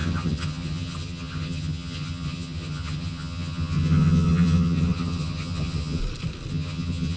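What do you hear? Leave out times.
Scuba diver's breathing heard underwater.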